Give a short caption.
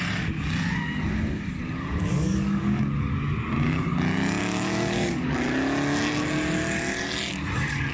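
BMW E36 drift cars sliding through a corner: the engine revs up and down over and over while the rear tyres squeal and skid.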